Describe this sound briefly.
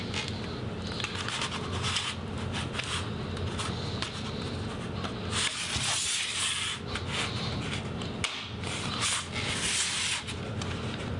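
Plastic display bezel of a laptop being pried and worked loose from the lid's back cover by hand.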